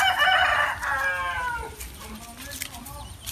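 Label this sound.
rooster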